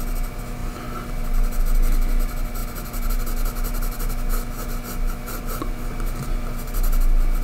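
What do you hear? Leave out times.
Graphite pencil shading on sketchbook paper: many quick, scratchy back-and-forth strokes.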